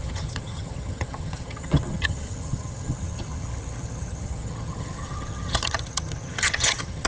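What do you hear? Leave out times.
Kitchen knife slicing a raw carrot on a wooden cutting board.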